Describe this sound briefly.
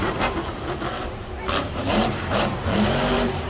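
Lucas Oil Crusader monster truck's supercharged V8 revving hard at full throttle, its pitch climbing.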